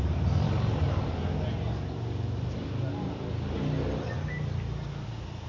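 Low, steady rumble of a motor vehicle engine running, with faint voices in the background.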